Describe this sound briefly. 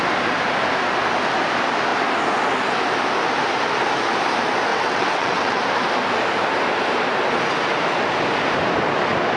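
Montreal MR-73 rubber-tyred metro train pulling out of the station and running past, a loud, steady rush of rolling noise.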